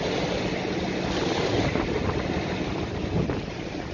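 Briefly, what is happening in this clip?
Car driving on a wet, slushy road, heard from inside the cabin.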